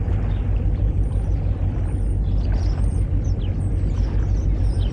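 Steady, uneven low rumble with no clear pitch, with faint short high chirps of birds from about a second in.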